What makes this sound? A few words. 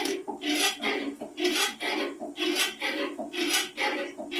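pallet jack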